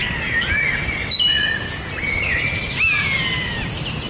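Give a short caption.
Woodland birdsong: several songbirds singing and chirping at once in short whistled phrases, over a faint background hiss.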